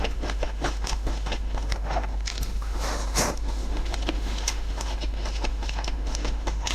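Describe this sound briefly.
A person chewing and biting a spicy stir-fried dish and rice, with many irregular crisp clicks of mouth and food noises.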